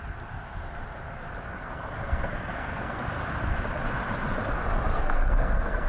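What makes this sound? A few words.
traffic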